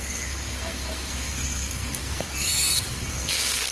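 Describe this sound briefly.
A baby monkey gives a few short, high squeaky calls while feeding from a milk bottle.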